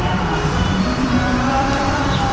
Labor Park, Kaohsiung - Community Centre
An old man is singing traditional folk songs, Sony PCM D50
高雄市 (Kaohsiung City), 中華民國